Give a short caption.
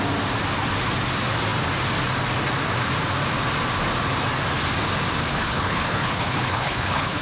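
Steady, loud sawmill machinery noise at the edger line: motors, roller conveyors and transfer chains running continuously, with no distinct strokes.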